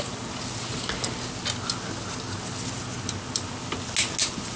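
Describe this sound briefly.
Hard plastic LEGO Technic parts clicking and rattling as pieces are picked out of a loose pile and a pin is pushed into the model.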